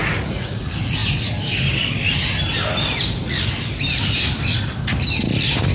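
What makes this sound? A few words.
birds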